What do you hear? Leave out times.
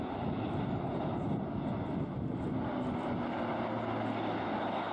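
The Airbus A400M Atlas's four Europrop TP400 turboprops and propellers are running as the airlifter flies a banked pass close overhead.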